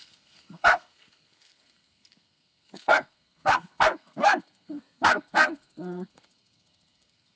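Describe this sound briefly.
Dachshunds barking at a mole in its burrow: short, sharp barks in uneven bursts of one to four, with quiet gaps between.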